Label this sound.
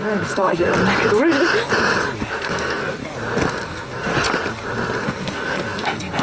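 breathing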